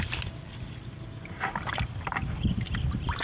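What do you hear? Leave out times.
A hand sloshing and splashing in muddy water in a small dug hole, groping for a fish: short, uneven splashes.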